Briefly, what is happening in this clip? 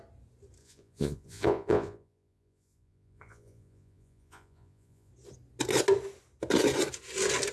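Glass and kitchen containers knocked, clattered and slid about on a counter while coffee is put together in a big drinking glass. The sounds come in separate bursts of knocks.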